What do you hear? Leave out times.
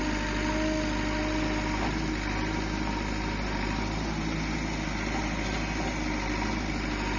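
Diesel engine of a JCB backhoe loader running steadily under work as it digs and dumps soil into a tipper lorry.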